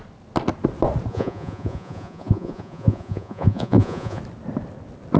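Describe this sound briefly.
Irregular wooden knocks and clicks of pallet-wood pieces and a hand tool being handled.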